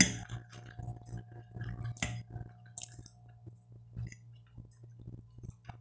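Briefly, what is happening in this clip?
Close-up eating sounds of roast chicken: chewing and wet mouth noises, with short clicks of a metal fork against a glass plate.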